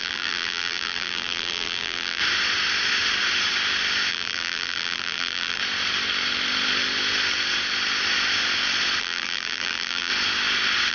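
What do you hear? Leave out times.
Yamaha YZ450F single-cylinder four-stroke dirt bike running at road speed on pavement, with heavy wind rush on a helmet-mounted camera.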